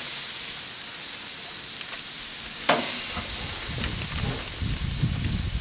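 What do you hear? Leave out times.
Raw bone-in chicken sizzling on the hot grates of a gas grill.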